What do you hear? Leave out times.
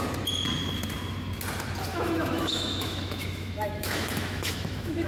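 Badminton doubles rally indoors.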